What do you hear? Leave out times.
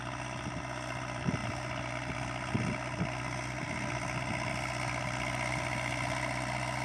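Zetor 6211 tractor's four-cylinder diesel engine running steadily while it pulls a spreader broadcasting lime.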